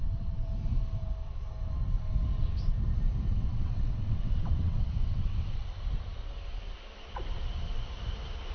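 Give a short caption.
A South Western Railway electric multiple unit arriving and slowing into the station: the rumble of wheels on the rails.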